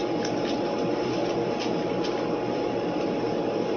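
Steady mechanical room hum with a faint steady whine, as from ventilation or an appliance running, with a few faint soft ticks.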